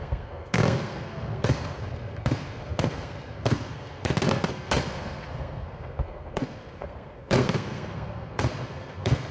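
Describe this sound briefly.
Daytime fireworks display.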